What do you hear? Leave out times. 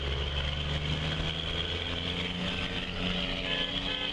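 Cummins turbo-diesel inline-six pulling hard under full acceleration, heard from inside the truck's cab.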